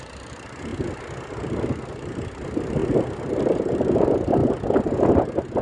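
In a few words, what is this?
wind noise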